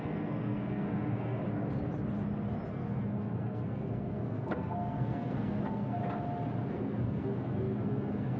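Cabin sound of an MTR Tsuen Wan line M-Train under way, pulling out of a station: a steady rumble of wheels on rail with a low, even hum from the drive. About four and a half seconds in, and again a second later, a click comes with a short two-note beep.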